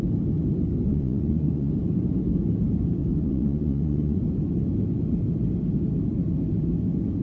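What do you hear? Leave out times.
Steady low rumble of a Boeing 737's jet engines and rushing air, heard from inside the passenger cabin during the climb after takeoff.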